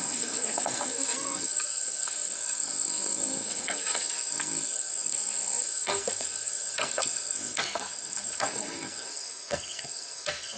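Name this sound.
chopping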